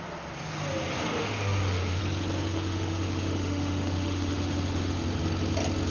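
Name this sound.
car engine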